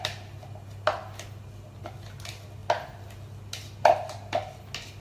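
Upturned plastic food-chopper container knocked against the rim of a metal mixing bowl to shake out chopped ginger, garlic and chili: about five sharp knocks at irregular intervals with smaller taps between, each with a short metallic ring.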